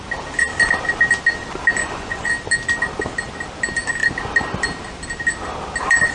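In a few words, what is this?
dog bell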